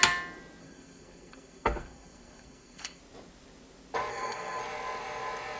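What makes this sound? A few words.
stand mixer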